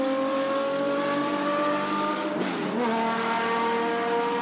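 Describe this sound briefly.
Porsche 917 race car's air-cooled flat-12 engine at speed on track, over several passes.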